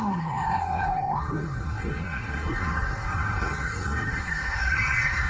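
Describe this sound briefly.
Police motorcycle sirens sounding.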